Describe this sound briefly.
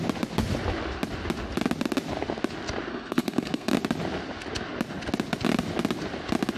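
Aerial firework shells bursting.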